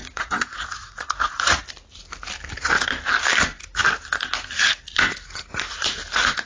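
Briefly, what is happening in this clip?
Hands tearing and crumpling soft clay and a small plastic bag at close range, a dense run of crackly tearing and crinkling sounds.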